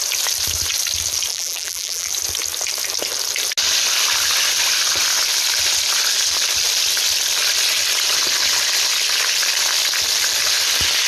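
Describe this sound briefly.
Battered chicken legs deep-frying in hot oil in a wok: a dense, steady sizzling and crackling, with a few soft knocks as utensils move the pieces.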